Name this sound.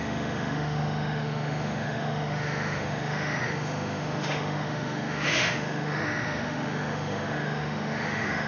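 crow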